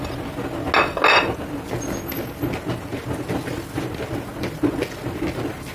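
A plate clinks twice about half a second in. Then comes a soft, uneven rustle and patter of a hand mixing bulgur salad (kısır) with chopped cucumber, tomato and lettuce in a bowl.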